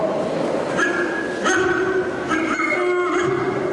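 A person doing a vocal imitation of a dog into a microphone: several short, pitched yelps and whines, roughly a second apart.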